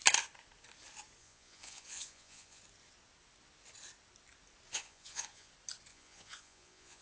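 Someone biting into and chewing a piece of fresh watermelon: one crisp crunch about half a second in, then faint chewing and a few soft mouth clicks; otherwise very quiet.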